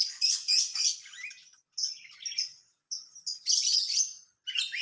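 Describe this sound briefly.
A mix of aviary birds calling: bursts of chirps, squawks and whistled phrases.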